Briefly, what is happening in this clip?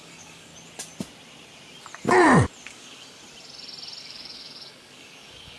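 Outdoor wildlife ambience: a faint, steady high chorus of calling animals.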